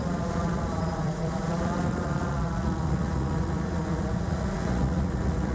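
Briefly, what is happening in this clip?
A model aircraft's motor and propeller droning steadily, heard through a camera mounted on the plane. Its pitch rises and falls several times as the throttle changes, over a constant high whine.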